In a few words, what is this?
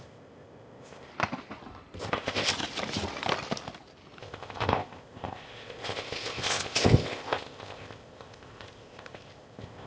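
packing peanuts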